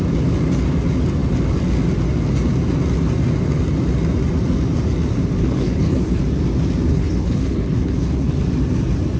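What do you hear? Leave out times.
Boeing 777-200LR's GE90 engines spooling up for takeoff, heard inside the cabin over the wing.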